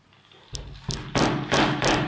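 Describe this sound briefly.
A plastic plant pot being knocked and squeezed to free an orchid's root ball.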